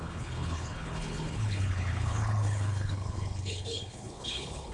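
A motor vehicle's engine passing close on a street: a low hum that swells about one and a half seconds in and fades away by about four seconds. A few short high-pitched beeps follow near the end.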